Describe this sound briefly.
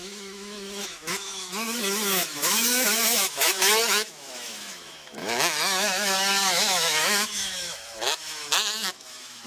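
Motocross bike engine, a 125, revving hard on a dirt track. Its pitch repeatedly climbs and drops with the throttle and gear changes.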